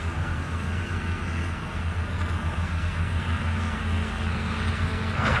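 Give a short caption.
CAT 320D RR excavator's diesel engine running steadily at work, with three sharp clanks.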